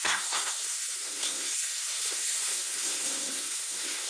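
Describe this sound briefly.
Chopped garlic, bird's eye chilies and sliced spring onions sizzling steadily in hot oil in a wok, with a metal spatula scraping and now and then knocking against the wok as they are stirred.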